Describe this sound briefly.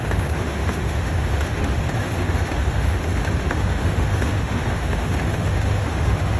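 Steady rain falling, an even hiss with faint scattered drip ticks over a low rumble.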